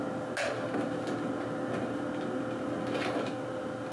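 Steady hum of a running Macintosh Quadra 700 with a constant tone, broken by one sharp click about half a second in and a few fainter ticks later.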